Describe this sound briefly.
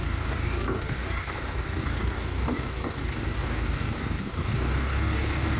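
Diesel engine of a Mecalac 12MX wheeled excavator running steadily.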